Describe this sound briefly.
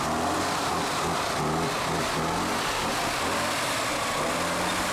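Tatra 813 8x8 truck's air-cooled V12 diesel engine running loud under heavy load, revving up and down again and again as the truck works through deep mud.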